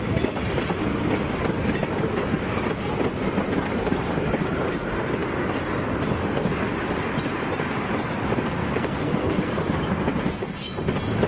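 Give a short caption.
Freight train of tank cars rolling past close by: a steady rumble of steel wheels on rail with scattered clicks and clanks as the wheels cross the rail joints.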